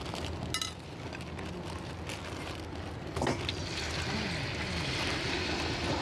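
Banana fritters in batter deep-frying in a pan of hot oil: a steady sizzle that grows louder from about three and a half seconds in. Two sharp knocks, about half a second in and near the middle.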